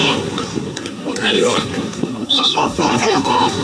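Players' voices calling out across an outdoor football pitch, several shouts overlapping at a distance, with a faint sharp knock about two seconds in.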